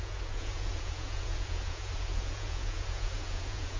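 Loud, steady hiss like static, with a low hum underneath and no change.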